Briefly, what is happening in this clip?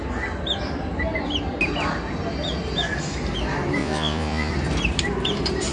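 Guinea fowl chirping: many short, high, downward-sliding calls, one after another in an uneven run, with a few sharp knocks mixed in.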